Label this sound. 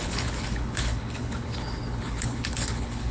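leaves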